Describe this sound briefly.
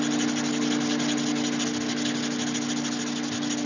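A strip of sandpaper pulled rapidly back and forth around a round wooden cane shaft, hand-sanding it with a fast, steady rubbing.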